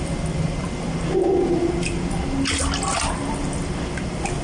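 A wooden spoon stirring thin, watery masa in a clay pot: faint sloshing, with two short scrapes or splashes a little past the middle.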